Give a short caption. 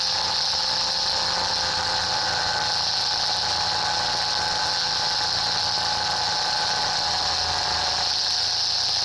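Rotax 582 two-stroke engine of a Chinook ultralight running steadily at cruise power, heard from a wing-strut camera under a steady hiss of wind with a thin, steady whine on top.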